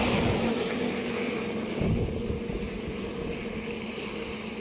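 Truck engine running steadily, a continuous low drone.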